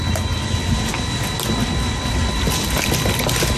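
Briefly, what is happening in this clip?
Live climbing perch flapping and knocking in a basin: irregular sharp taps and clicks over a steady low rumble.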